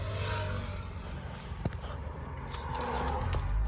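Car cabin noise: a steady low rumble from the car, with a brief scraping rustle near the start and a single click about two seconds in.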